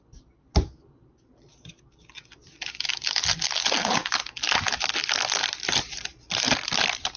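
A foil trading-card pack wrapper being torn open and crinkled by hand, in a dense, uneven crackle with short pauses. There is a single sharp knock about half a second in.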